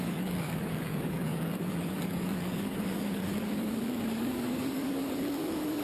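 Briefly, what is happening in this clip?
BMW F800GS's 798 cc parallel-twin engine running under way with wind noise rushing past.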